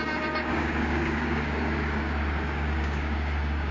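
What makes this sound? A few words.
train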